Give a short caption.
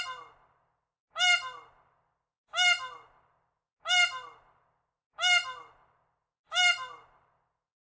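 Peacock calling.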